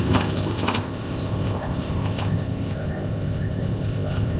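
Diced onions sizzling softly in an enamel pot on a portable gas stove, with a couple of light scrapes from a spatula stirring them.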